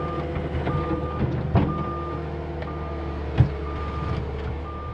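Cat compact track loader's diesel engine running steadily while its backup alarm beeps about once a second, each beep about half a second long, the sign that the machine is reversing. Two sharp knocks come through, near two seconds in and again about three and a half seconds in.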